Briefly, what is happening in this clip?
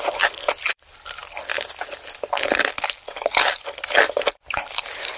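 Close-miked eating: loud, rapid crunching and chewing of crispy food, bite after bite, broken by several abrupt short silences.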